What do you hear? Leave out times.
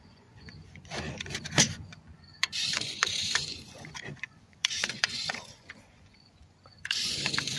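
Adventure Force RC stunt car's small electric motors and gears whirring in stops and starts as it drives over a trampoline mat, with scattered clicks and knocks.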